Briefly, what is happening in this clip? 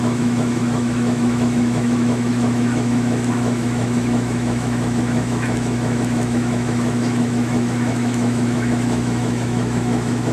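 A steady low electrical hum from a running motor or appliance, unchanging throughout, with a few faint clicks scattered over it.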